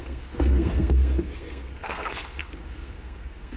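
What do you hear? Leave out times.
Water splashing and sloshing around a plastic fishing kayak, in irregular bursts.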